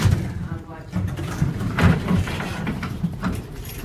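Jolley elevator's doors sliding open after the call button is pressed, over a low rumble, with a knock about two seconds in.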